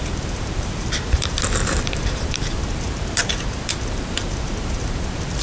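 Scattered light clicks and taps of a hard drive and its mounting bracket being handled and screwed together with a small screwdriver, most of them bunched about one and a half seconds in.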